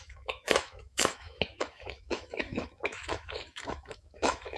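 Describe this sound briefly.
Close-miked chewing of a mouthful of bhatura (fried bread) and chole.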